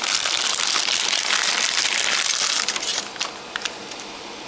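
Thin clear plastic bag crinkling for about three seconds as a power adapter and its cord are pulled out of it, then a couple of light clicks.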